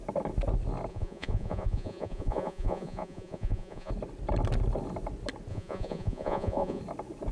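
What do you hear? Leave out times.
Sprint kayak being paddled: the paddle blades dip and pull through the water in a steady, repeating stroke rhythm, with splashing, and a few sharp clicks or knocks.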